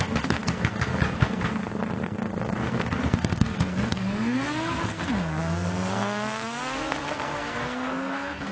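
Drag race cars launching from the start line: for the first four seconds the engines are held at high revs with a rapid crackling, then about four seconds in they launch, the engine pitch climbs, drops sharply at a gear shift, and climbs again as the cars accelerate away.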